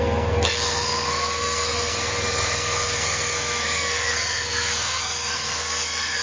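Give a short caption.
Angle grinder grinding out steel spot welds on an early Ford Bronco's windshield-frame hinge.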